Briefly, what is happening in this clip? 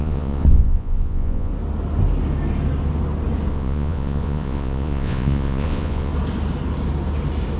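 Steady low rumble.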